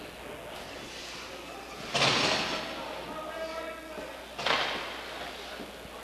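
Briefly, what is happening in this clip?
Ice hockey rink sounds between plays.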